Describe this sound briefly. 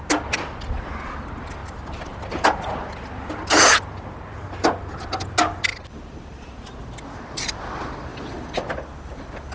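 Steel barge capping flashing being handled and fitted over a roof's barge board: scattered light clicks and knocks.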